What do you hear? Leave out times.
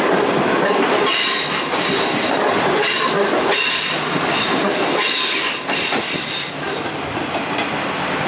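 Passenger coaches of a non-stop train rolling past at speed, their wheels rumbling and clattering over the rail joints and points, with high-pitched wheel squeal coming and going.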